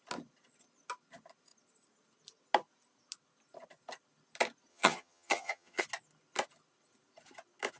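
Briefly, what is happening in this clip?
Kitchen knife chopping cabbage on a cutting board.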